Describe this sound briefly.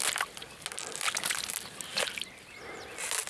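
Thin ice on a frozen puddle cracking and breaking under a hand pressing on it.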